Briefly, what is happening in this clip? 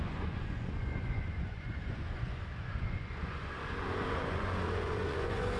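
Motor scooter's engine running under way with wind and road noise rushing over the microphone.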